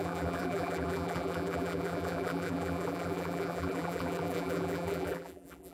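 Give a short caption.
Electric domestic sewing machine stitching through layered denim.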